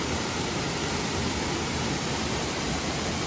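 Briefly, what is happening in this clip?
Waterfall pouring heavily over rock into a churning plunge pool: a steady, even rush of falling water.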